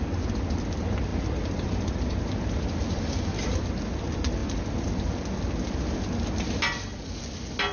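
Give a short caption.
Beef tripe and shredded cabbage sizzling steadily on a flat iron griddle.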